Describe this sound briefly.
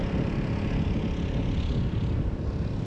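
A motor vehicle's engine runs close by on the street.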